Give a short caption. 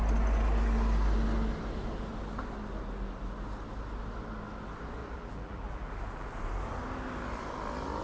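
City street traffic: cars and other vehicles running steadily.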